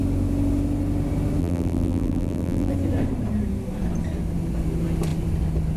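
Bus engine and drivetrain heard from inside the passenger cabin while driving, a steady droning note that drops to a lower pitch about three and a half seconds in. A sharp click near the end.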